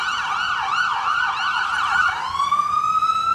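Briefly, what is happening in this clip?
Emergency vehicle siren.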